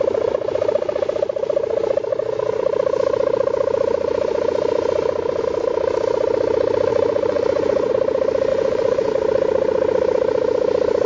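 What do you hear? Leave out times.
Kite hummer (sendaren) with a plastic-film ribbon, mounted on a 3-metre kite, droning in the wind: a loud, continuous buzzing 'gerr' on one steady pitch, swelling and easing slightly.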